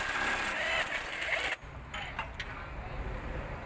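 Impact wrench running on an underbody bolt of a car, cutting off suddenly about two seconds in. A few light clicks follow.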